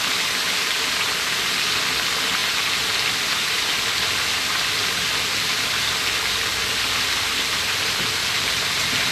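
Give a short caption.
Pieces of pla som (fermented fish) deep-frying in a wok of hot oil, the oil bubbling and sizzling steadily.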